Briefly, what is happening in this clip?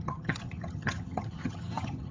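English bulldog chewing and crunching pieces of apple, with irregular crunches and clicks over a steady low hum.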